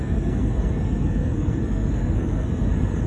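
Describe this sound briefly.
Steady cabin noise inside an Airbus A319 airliner in flight.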